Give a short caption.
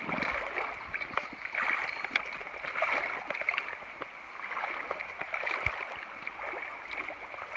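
Someone wading across a flowing river in sandals.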